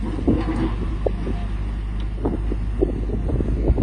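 A steady low mechanical hum, with scattered short knocks and scrapes over it.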